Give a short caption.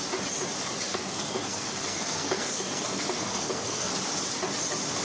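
Automatic rigid box making machine running in production: a steady dense mechanical clatter of many small clicks with a constant hiss.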